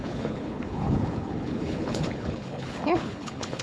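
A goat kid suckling from a nursing bottle: soft, uneven sucking noises with a few faint clicks.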